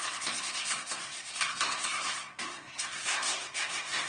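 A hand tool scraping across the sheet-steel roof of a tricycle sidecar in repeated rasping strokes, a few each second.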